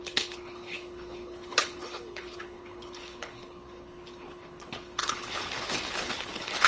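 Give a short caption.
Crab-leg shells cracking and snapping as they are picked apart by hand, with scattered clicks and taps of dishes.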